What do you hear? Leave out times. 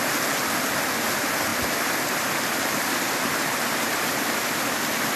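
Waterfall pouring down a rock face and splashing onto the rocks below: a steady, unbroken rush of falling water.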